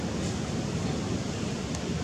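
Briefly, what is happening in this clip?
Steady wind noise on the microphone: a low, fluttering rumble with a hiss above it and no distinct events.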